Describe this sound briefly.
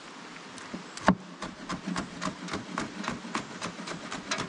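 A knife chopping onion and other seasoning vegetables on a cutting board.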